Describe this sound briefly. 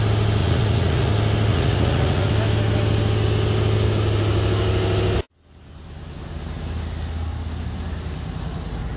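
Bumboat's engine running steadily under way, with the rush of its wake and wind.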